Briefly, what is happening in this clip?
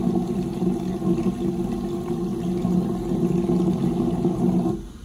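Bathroom sink tap running water, splashing over a puppy being rinsed.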